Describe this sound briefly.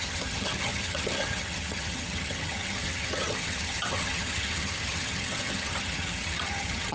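Metal ladle stirring fish and lemongrass in an aluminium pot over a steady hiss of cooking.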